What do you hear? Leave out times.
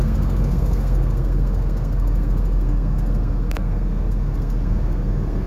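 Car engine and road noise heard from inside the cabin, a steady low rumble with an engine hum.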